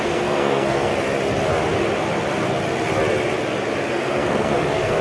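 Stunt motorcycle engines running hard as the bikes circle the wooden wall of a well-of-death drum: a loud, steady engine drone that doesn't let up.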